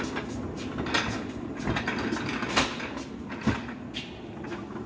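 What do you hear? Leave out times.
Small hard wheels of a loaded plywood dolly rolling over a concrete floor: a steady rumble with a few sharp knocks.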